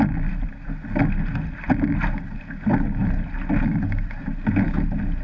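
Surf boat being rowed hard: water rushing along the hull, wind buffeting the boat-mounted microphone, and repeated sharp knocks from the oars working in their rowlocks, roughly once or twice a second.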